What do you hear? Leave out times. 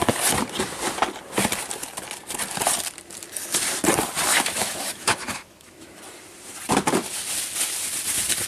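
A cardboard parcel being unpacked by hand: plastic packing tape peeled and torn, the box opened and air-filled plastic packaging crinkled. The crinkling comes in long bursts.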